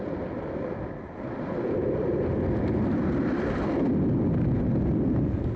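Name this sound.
wind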